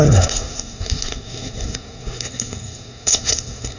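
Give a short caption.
Baseball trading cards and plastic card sleeves being handled by hand: soft intermittent rustling, sliding and light clicks.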